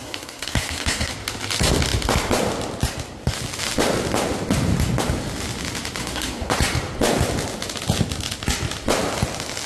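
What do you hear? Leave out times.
Fireworks display.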